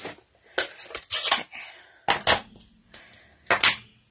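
About five short clacks and knocks of craft supplies being picked up and set down on a tabletop, among them a stamp pad in its plastic case, with the loudest knock near the end.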